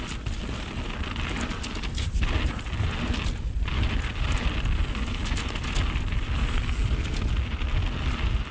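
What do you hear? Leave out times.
Mountain bike descending a wet trail: wind buffeting the microphone over the hiss and crackle of tyres rolling through wet dirt and gravel, with a few brief lulls.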